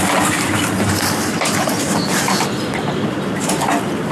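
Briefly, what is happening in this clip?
Irregular light knocks, clicks and scrapes as an E/One grinder pump is lowered on a rope into its basin.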